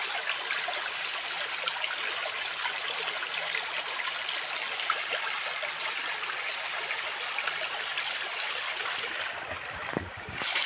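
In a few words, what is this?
stream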